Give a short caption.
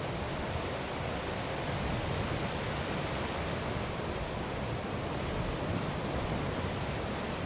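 Steady rushing noise of wind and choppy sea, with gusts buffeting the microphone at the low end.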